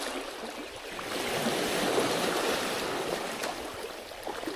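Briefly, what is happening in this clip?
Sea water washing against the rocks of a stone seawall, surging and ebbing in several swells.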